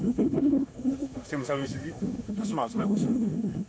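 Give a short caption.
A man speaking, in words the French recogniser did not catch. A faint, steady, high-pitched insect buzz runs underneath.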